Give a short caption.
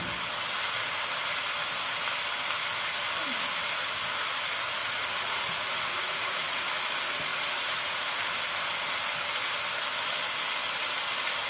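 Chicken pieces frying with curry paste in an aluminium electric wok: a steady sizzle, with a couple of faint low knocks.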